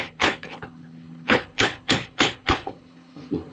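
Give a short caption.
Power-tool work on a wooden boat's frames. A steady whine runs for a while.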